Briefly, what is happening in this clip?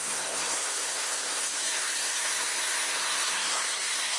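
Turbocharger on a wood-fired barrel stove spinning, a high whistling whine that climbs slowly in pitch over a steady rush of air.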